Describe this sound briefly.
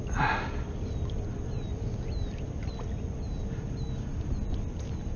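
Kayak paddle strokes in lake water.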